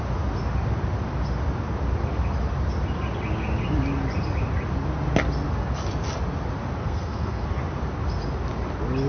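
Outdoor ambience: a steady background hiss with small birds chirping in short high notes repeated about twice a second, lower-pitched calls a few seconds in and again near the end, and one sharp click about five seconds in.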